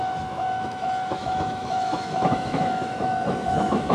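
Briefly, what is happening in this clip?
Japanese level-crossing alarm sounding its old-type standard tone in a fast, even beat.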